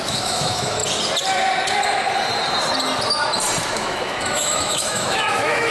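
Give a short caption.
Live basketball game sound in a gym: a ball dribbled and bouncing on a hardwood court amid the echoing chatter of players and spectators in a large hall.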